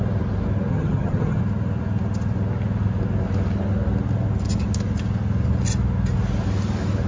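Renault 1.6 dCi four-cylinder turbodiesel idling steadily with the bonnet open, warmed up. There are a few faint clicks around the middle.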